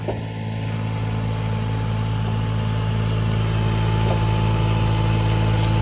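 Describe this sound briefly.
Kubota U10-3 micro excavator's diesel engine running steadily while it lifts a bulk bag of gravel.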